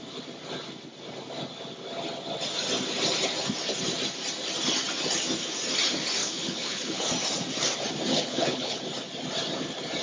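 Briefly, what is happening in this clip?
Steady rushing wind and water noise from an electric water-ski boat underway towing a skier, played back through a hall's loudspeakers.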